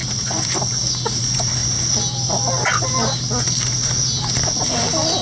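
A backyard flock of hens clucking as they forage, short scattered calls from several birds. A steady high-pitched drone and a low hum sit underneath, and a single sharp click stands out about two and a half seconds in.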